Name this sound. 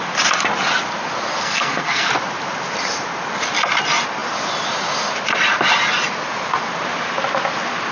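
knife chopping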